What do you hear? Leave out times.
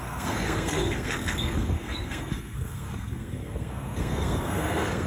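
Motorcycle engines and road traffic heard from a moving motorcycle in dense traffic: a steady, loud low rumble.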